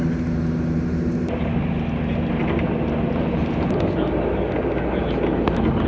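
Steady engine drone with a constant low hum, changing abruptly in character about a second in.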